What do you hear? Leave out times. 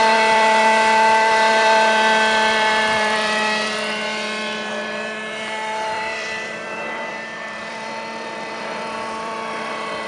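Petrol engine and rotors of a Vario radio-controlled scale Robinson R22 helicopter in flight: a steady, pitched engine-and-rotor drone that drifts slightly up and down in pitch and swells and fades in loudness as the helicopter moves about.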